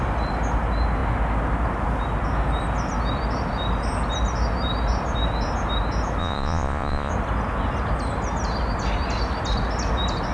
From the edge of the bridge, Prague, Czechia - From the edge of the bridge
From the edge of the bridge the traffic, trains and planes completely dominate the soundscape. However you are standing the same height as the tree tops. Birds singing or calling can be quite close and clear to hear. On this track is a chiffchaff and more distant goldfinches and great tits. The thumping sounds is wind ruffling the microphones.